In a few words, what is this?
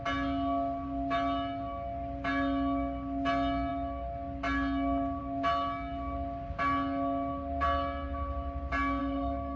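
church bell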